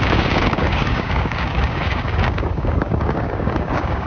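Steady rush of wind buffeting the microphone from a moving train, over the low rumble of the train running.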